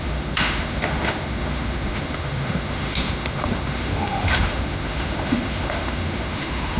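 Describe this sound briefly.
A pot of chicken broth simmering on a gas burner, a steady low rumble and hiss, with sharp clinks of a utensil against the metal pot and the plate about half a dozen times.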